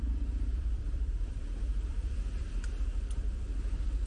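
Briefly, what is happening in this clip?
Steady low rumble of an Isuzu Traviz small truck driving, heard from inside the cab.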